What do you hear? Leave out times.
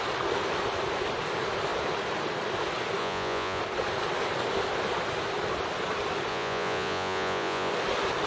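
Whitewater rapids and water pouring over a weir, a loud, steady rushing.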